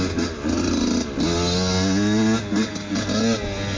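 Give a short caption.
Husqvarna WR 125 two-stroke enduro bike engine being ridden hard, its pitch rising and falling again and again with the throttle.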